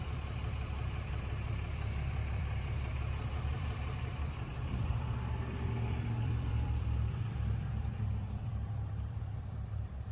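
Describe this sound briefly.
6.7 Cummins turbo-diesel of a 2011 Ram 3500 idling, a steady low rumble.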